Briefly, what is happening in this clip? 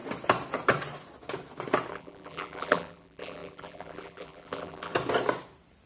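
Hands handling a moulded plastic tool case, working a laser target card out of a slot in the case insert: a string of plastic clicks and knocks with rustling in between.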